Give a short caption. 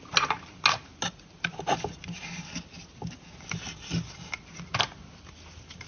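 Handling noise.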